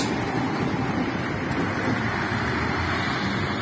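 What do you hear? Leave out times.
Diesel multiple unit train running away along the track: a steady rumble of wheels on rail and engines that slowly fades.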